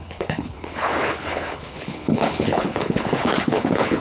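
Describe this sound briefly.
Beagle puppies scampering about on carpet.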